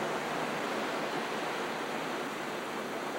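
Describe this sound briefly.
A steady, even rushing noise with no pitch or rhythm, like surf or wind.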